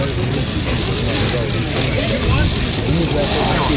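Indistinct chatter of voices at a baseball field, no words clear, over a steady low rumble.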